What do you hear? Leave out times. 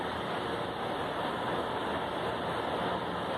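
Steady running noise of a Mafersa-built São Paulo Metro train standing at the platform with its doors open, its onboard equipment running.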